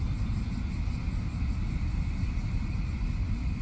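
A Shinkansen bullet train running past on a viaduct: a steady low rumble with a faint higher hiss above it.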